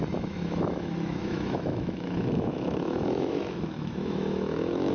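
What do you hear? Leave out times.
Several motorcycles ridden at low speed through tight cone turns, their engines repeatedly revving up and dropping back, with the rising and falling pitches of different bikes overlapping.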